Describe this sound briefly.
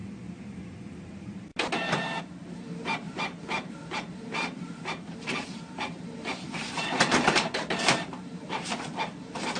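Home inkjet printers at work: the paper feed and print-head carriage whirring and clicking in quick mechanical runs.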